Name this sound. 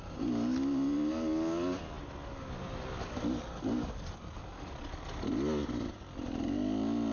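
motorcycle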